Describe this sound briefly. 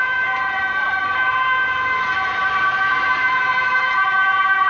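Emergency vehicle sirens sounding continuously.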